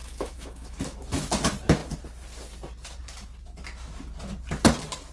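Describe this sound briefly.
Large cardboard monitor box being handled and opened on a table: scattered taps, knocks and scrapes of cardboard.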